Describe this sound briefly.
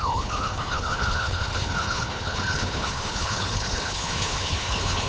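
Push brooms dragged across fresh concrete to give it a broom finish, a soft steady scraping hiss.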